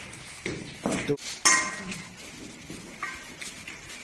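Stainless steel food bowls knocking and clinking on a tiled floor as they are set down. A couple of duller knocks come about half a second in, then the loudest clink about one and a half seconds in, which rings briefly. A lighter ring follows about three seconds in.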